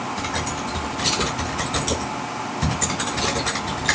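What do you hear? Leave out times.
Brown paper bag crinkling under a cat sitting in it: scattered soft crackles and ticks as it shifts.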